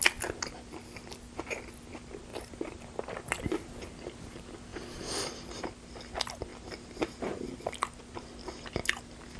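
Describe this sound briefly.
Close-miked chewing and biting of a fried-chicken tortilla wrap (a homemade KFC Twister).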